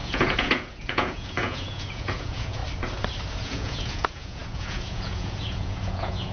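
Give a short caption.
Eleven-week-old pointer puppies playing tug with a toy.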